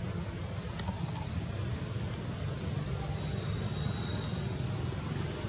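Steady high-pitched drone of an insect chorus, over a continuous low rumble.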